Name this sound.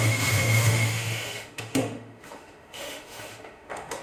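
sewing machine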